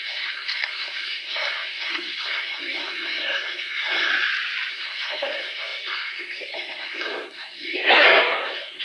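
Thin paper pages rustling as a Bible is leafed through to find a passage, with one louder page sweep about eight seconds in.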